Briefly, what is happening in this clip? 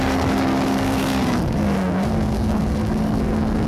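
Kawasaki Ninja parallel-twin motorcycle engine under way, its pitch climbing slowly.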